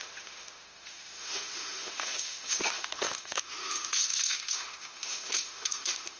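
Handling noise: an irregular run of sharp clicks and clatters from small hard objects being moved about, sparse at first and thickest from about two and a half seconds in.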